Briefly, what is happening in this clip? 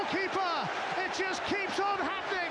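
Football stadium crowd cheering and singing to celebrate a goal: a loud mass of voices rising and falling over a steady roar.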